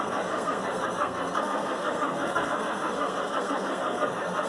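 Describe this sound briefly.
Starter motor cranking the wheel loader's cold diesel engine over steadily without it catching.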